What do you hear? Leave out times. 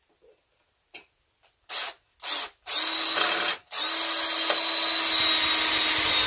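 Cordless drill driving deck screws into 2x6 lumber: a few short trigger pulses.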